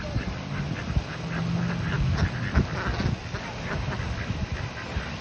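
Ducks quacking: a run of short, repeated quacks from several birds, thickest in the middle of the stretch.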